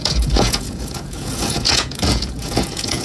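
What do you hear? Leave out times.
Beads and chain of a multi-strand necklace clicking and rustling against each other as it is untangled by hand.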